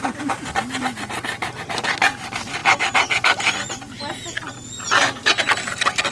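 A plastic spoon stirring and scraping a thick mixture in a cast iron skillet, in quick repeated scraping strokes.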